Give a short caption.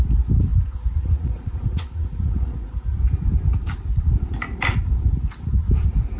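Close-miked chewing and wet mouth sounds of someone eating saucy noodles and seafood, with noodles slurped from a fork and scattered sharp wet clicks.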